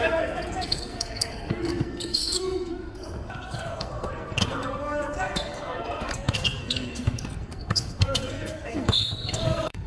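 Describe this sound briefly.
Basketball game in a gym: a ball bouncing on the court amid sharp knocks, with indistinct voices of players and spectators throughout.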